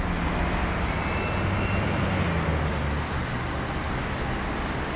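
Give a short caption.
Steady road traffic: motor vehicles running past.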